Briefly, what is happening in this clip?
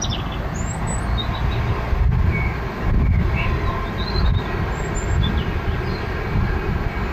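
Birds chirping and calling outdoors.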